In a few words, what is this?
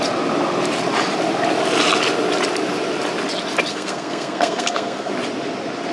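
ambient noise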